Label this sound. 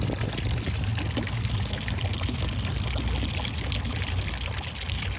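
fountain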